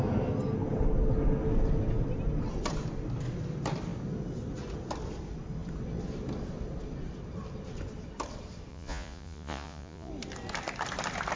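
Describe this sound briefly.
Tennis rally on a clay court.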